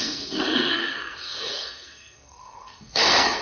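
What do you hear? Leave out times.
A person's forceful breathing: a faint breath.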